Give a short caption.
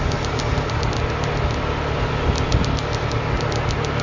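Steady low rumble of wind on an outdoor phone microphone, with a faint steady whine over it and runs of quick sharp clicks.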